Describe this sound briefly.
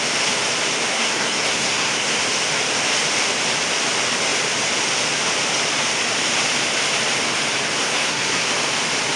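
Creek waterfall pouring over a rock ledge into a churning pool: a loud, steady rush of falling water.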